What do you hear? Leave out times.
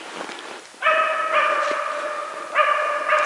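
Hunting laika barking steadily at a moose it has found and is holding at bay.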